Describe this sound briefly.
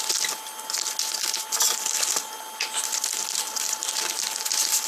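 Handling noise of small items being packed into a small fabric pouch on a table: irregular rustling and crinkling with many small clicks and taps.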